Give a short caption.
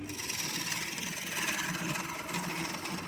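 Wood lathe spinning a wood-and-resin blank while a hand-held turning tool cuts it: a steady scraping hiss of the cut over the lathe's running motor.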